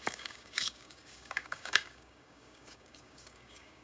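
Hands taking a stack of photo cards out of a small cardboard box: a few short rustles and taps of card and paper in the first two seconds.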